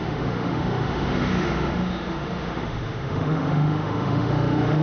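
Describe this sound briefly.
A motor vehicle passing along a narrow city street.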